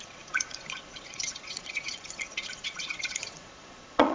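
Liquid sloshing in a glass conical flask as the reaction mixture is swirled after powdered calcium chloride is added, a quick patter of small drips and splashes. A single louder knock comes near the end.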